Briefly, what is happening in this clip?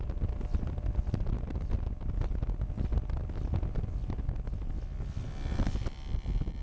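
Wind buffeting the microphone of a moving scooter.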